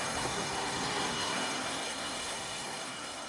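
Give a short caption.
Cars passing over a wet road, their tyres hissing in slow swells.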